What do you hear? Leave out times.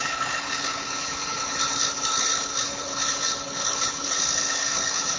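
Rotary tool serving as the spindle of a homemade CNC engraver switched on.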